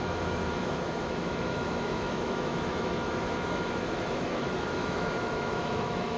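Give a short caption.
Steady, loud drone of running machinery with several steady whining tones over it.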